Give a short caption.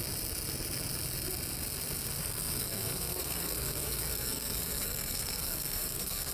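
Wintech MIG 250 welder's arc crackling steadily as a MIG bead is run on thin box-section steel, with the amperage and voltage turned down so the thin steel does not burn through.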